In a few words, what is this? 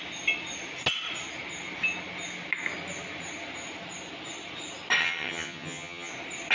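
metal clinking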